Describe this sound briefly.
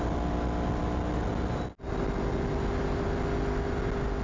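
2015 Yamaha R1 crossplane-crank inline-four riding along under way, its pitch climbing and levelling off several times through the gears.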